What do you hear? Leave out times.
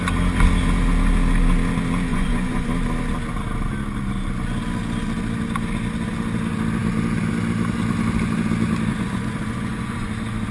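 Snowmobile engines running steadily at idle.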